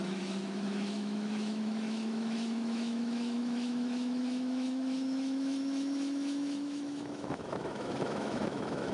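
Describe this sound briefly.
Air-ambulance helicopter starting up.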